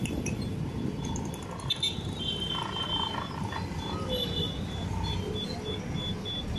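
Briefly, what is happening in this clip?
Bus running through town traffic, heard from inside the cabin: a steady engine and road rumble with rattling.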